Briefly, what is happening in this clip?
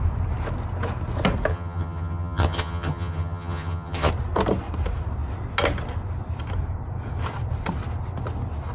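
Scattered light clicks and knocks of a rubber foot pad being pressed and seated into the Segway X2's foot platform by hand.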